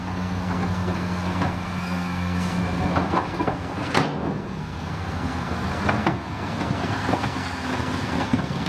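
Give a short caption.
Heavy earthmoving machine's diesel engine running under load with a steady low drone whose pitch shifts now and then, over a rumble of gravel and clattering steel.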